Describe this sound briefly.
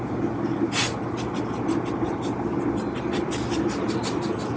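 Small dog sniffing at close range: a run of quick, faint, irregular sniffs.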